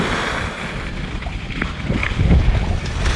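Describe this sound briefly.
Wind buffeting the microphone.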